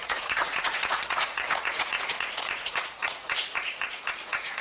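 Applause from a small audience: many hands clapping in a dense, irregular patter that starts suddenly.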